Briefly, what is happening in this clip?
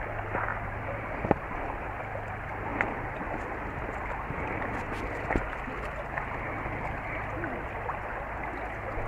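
Shallow creek running over a gravel bed: a faint, steady rushing of water, with a few light clicks.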